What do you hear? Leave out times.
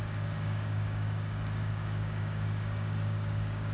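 Ferry boat's engine running steadily underway.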